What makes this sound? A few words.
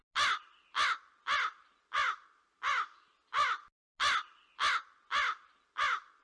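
crow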